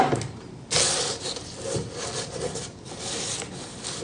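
A sheet of paper slid and rubbed over a paper trimmer's bed as it is lined up for cutting, in soft rustling strokes, the longest about a second in.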